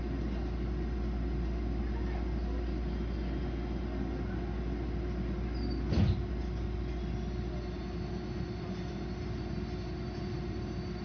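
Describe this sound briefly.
Toyama Chitetsu city streetcar running, heard from inside the car: a steady low rumble with a faint high whine that comes and goes.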